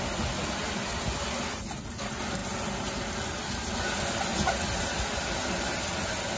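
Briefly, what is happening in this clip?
Tap water spraying steadily into a utility sink and over a singed opossum carcass while its skin is scrubbed with a steel-wool scrubber.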